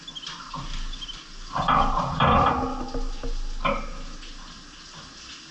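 Small cage birds: faint high chirps, then a cluster of short, sharp sounds from birds calling or moving in the cage, the loudest about two and a half seconds in.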